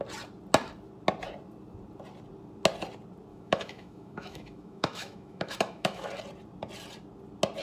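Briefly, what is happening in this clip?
A spoon knocking and scraping against a ceramic mixing bowl as thick banana bread batter is scraped out into a baking dish.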